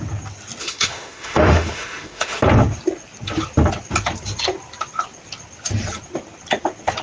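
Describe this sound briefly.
People biting into and chewing crisp, not-yet-ripe guavas: a run of irregular crunches and clicks.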